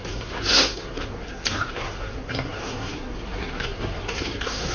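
Close-up eating sounds: wet chewing, lip smacks and small clicks from people eating rice and salad with their hands. A brief louder breath-like sound comes about a second in.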